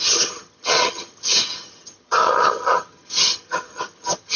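A woman's quick, forceful breaths out, roughly two a second, as she throws hard punching jabs, one puff per punch.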